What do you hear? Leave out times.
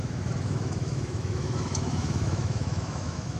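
A steady low rumble, like an engine running or wind on the microphone.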